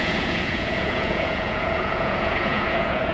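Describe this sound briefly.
Aérospatiale SA365N1 Dauphin twin-turbine helicopter climbing away after take-off.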